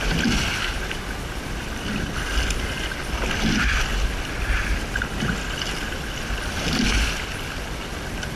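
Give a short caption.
Crew sculling a rowing boat at a steady, relaxed stroke rate.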